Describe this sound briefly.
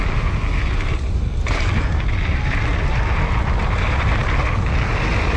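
Mountain bike riding fast down a dirt singletrack: tyres rolling and crunching over loose dirt and gravel while wind buffets the microphone, a dense steady rumble broken by a few brief lulls.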